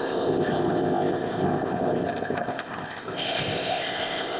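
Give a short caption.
Scuba regulator breathing underwater: a steady rushing of bubbles.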